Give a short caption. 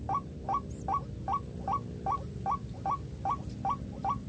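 White-breasted waterhen calling.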